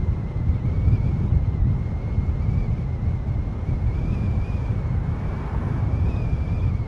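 Moving car's road and wind noise: a steady low rumble with wind buffeting the microphone, and a thin high whine that wavers slightly in pitch.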